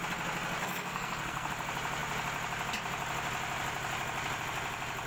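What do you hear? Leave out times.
Small stationary engine running steadily, driving a pan-type sand and cement mixer with its paddles turning the mix.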